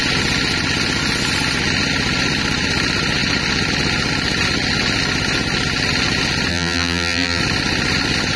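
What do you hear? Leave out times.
Large sawmill band saw running steadily, its drive making a constant machine drone with several steady tones while a big log is sawn lengthwise into a slab.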